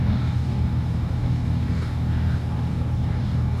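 Steady low engine hum, like a vehicle idling, holding an even level throughout.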